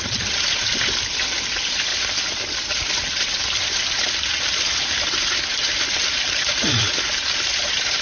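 Mains water running steadily out of the open end of a live blue plastic water pipe into a flooded trench, the pipe still under pressure while a joint is being fitted.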